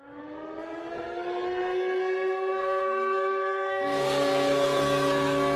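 CSKA Moscow's hockey goal horn sounding: one long horn note that slides up in pitch as it comes up to strength, then holds steady and loud. About four seconds in, a second, lower steady tone and a hiss join it.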